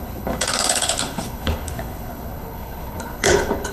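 Ratcheting wrench on a lockring tool tightening a center-lock rotor lockring: a quick run of ratchet clicks near the start, then a single sharp metallic click about three and a half seconds in.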